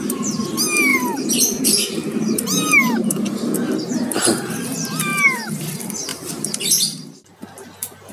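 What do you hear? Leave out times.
Young kittens meowing.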